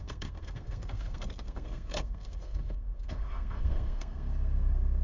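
A car engine starting: a rough, clicking stretch, then it runs with a steady low rumble that is loudest about three and a half seconds in and falls back a little near the end.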